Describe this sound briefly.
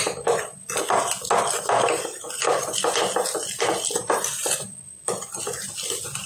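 Metal spoon scraping and knocking against a bowl in irregular strokes while stirring a thick, crumbly mix of biscuit powder and melted chocolate.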